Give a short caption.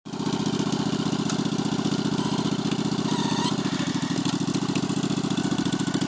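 Riding lawn mower engine running hard, its pitch rising and falling as the mower churns through flood water and mud, with a hiss of splashing water.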